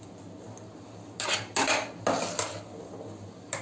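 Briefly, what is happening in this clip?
Metal spoon clinking and scraping against a stainless steel bowl while scooping out thick custard cream.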